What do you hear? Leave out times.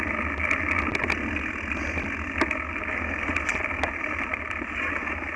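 Mountain bike on a bumpy dirt trail, heard through a handlebar-mounted camera: steady tyre and chassis noise with frequent sharp knocks and rattles as the bike is jolted.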